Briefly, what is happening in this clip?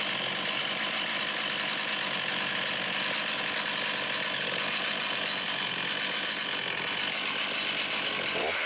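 Chainsaw running continuously, loud and steady.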